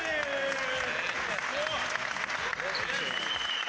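Applause from a group of people, with a man's drawn-out cheering shout in the first second and other voices over the clapping.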